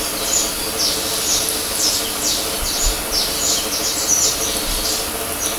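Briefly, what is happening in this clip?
Stylus scratching across a tablet screen as words are handwritten: a run of short, irregular scratchy strokes over a faint steady hum.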